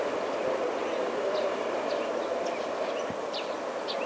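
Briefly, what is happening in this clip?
DE10 diesel locomotive's V12 engine running steadily as it hauls the train, heard from a distance.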